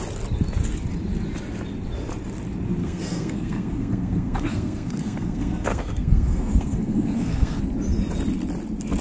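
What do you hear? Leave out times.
Footsteps walking on a muddy dirt track, a few faint irregular steps over a steady low rumble.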